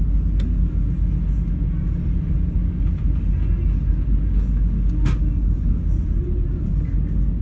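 Ferry's engines running with a steady low rumble, heard from inside the ship. A sharp click sounds about four and a half seconds in.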